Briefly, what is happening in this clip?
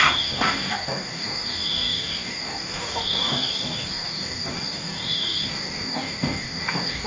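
Countryside ambience.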